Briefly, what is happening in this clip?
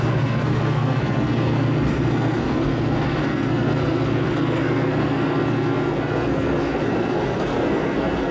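Metra commuter train pulling into the station.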